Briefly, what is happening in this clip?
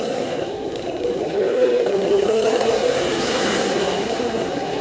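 Motorcycle engine accelerating through the gears.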